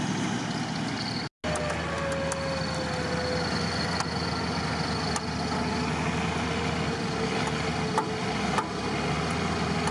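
Off-road vehicle engine idling steadily under a winch pull, with a thin whine that slowly falls in pitch as the cable takes the load. There is a brief dropout to silence about one and a half seconds in.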